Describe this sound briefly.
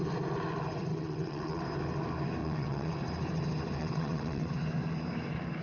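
Robinson R44 helicopter lifting off and departing.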